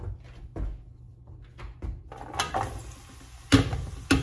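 Chopped onions tipped from a metal tray into a pot of hot oil: a few sharp metal-on-metal knocks, the two loudest near the end, as the oil begins to sizzle under the onions.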